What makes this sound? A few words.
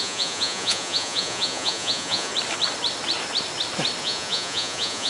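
bird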